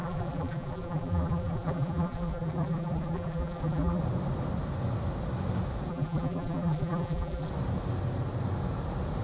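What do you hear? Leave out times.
Mercedes-Benz GLA 200's turbocharged four-cylinder engine pulling steadily under acceleration at high speed, heard from inside the cabin mixed with heavy wind and tyre noise.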